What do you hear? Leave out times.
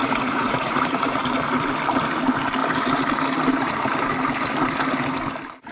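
Water poured from a small cup into the filler opening of a hydration bladder, over the steady running of a shallow stream.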